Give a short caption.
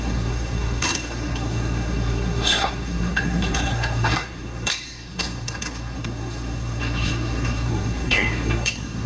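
Steel parts of a Pro-Tools MB105HD manual tube bender clicking and clinking as it is worked, over a steady low hum. The clicks come at irregular intervals.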